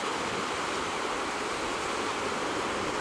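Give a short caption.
Ocean surf breaking on a rocky shore, a steady wash of water noise, with wind rumbling on the microphone.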